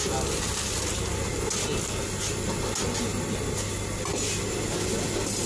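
Paneer cooking in a pan over a gas burner: metal clinks against the pan four times over a steady frying hiss.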